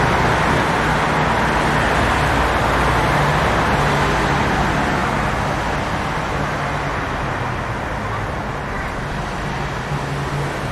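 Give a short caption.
City street traffic ambience: a steady wash of passing cars with a low engine rumble underneath, slowly rising and falling in loudness.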